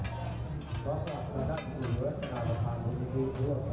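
Two metal spatulas scraping and clanking on a large flat griddle pan as hoi tod, Thai fried mussel omelette, sizzles in oil. There are several sharp scrapes in the first couple of seconds.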